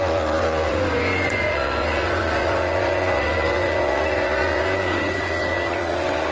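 Dirt bike engine heard on board through a helmet camera, revving as it is ridden; the engine note drops and climbs back about three times as the throttle is eased and opened again. A single sharp click about one and a half seconds in.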